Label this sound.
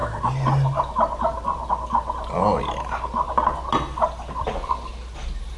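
stir stick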